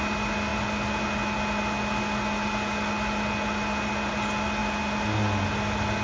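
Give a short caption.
WDS-620 BGA rework station running a heating cycle.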